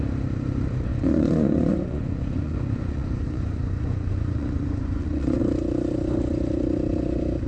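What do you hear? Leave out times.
Dirt bike engine running as the bike rides along a rough dirt track.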